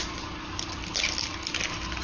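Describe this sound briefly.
Outer skin being peeled off a red onion by hand with a knife: soft crackling and tearing.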